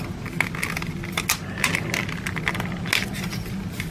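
Plastic joints and panels of a Bandai Digivolving Spirits Agumon/WarGreymon transforming figure clicking as its hinges are shifted and folded by hand. There are a handful of short, sharp clicks, the loudest about three seconds in.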